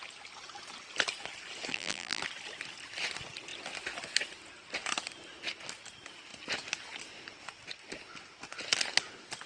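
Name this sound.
footsteps in water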